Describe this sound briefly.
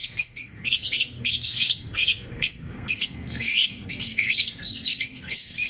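A flock of caged lovebirds chirping and squawking: a dense, near-continuous stream of rapid, shrill calls from several birds at once.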